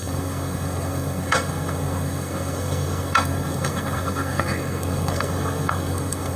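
A spoon scooping baked custard pudding from an enamel container, clinking against the enamel: three sharp clinks about two seconds apart with a few softer taps between, over a faint steady low hum.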